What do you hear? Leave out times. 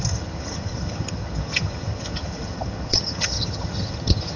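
Apple silicone case for the iPhone 14 handled and pressed onto the phone with gloved hands: faint soft rubbing and light taps.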